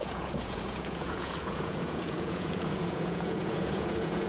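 A vehicle engine running steadily as it drives along a paved road, growing a little louder, with a couple of short knocks in the first second.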